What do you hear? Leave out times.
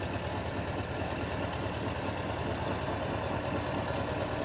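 Scania V8 diesel truck engine idling steadily.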